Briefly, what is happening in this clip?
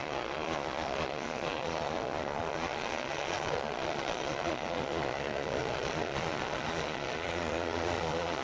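Aircraft engines running steadily: a loud, constant drone with a hum of several steady tones that holds without a break.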